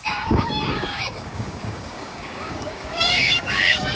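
Steady rumble of a boat's engine and wind on the microphone. Short high calls come over it about a second in and again near the end.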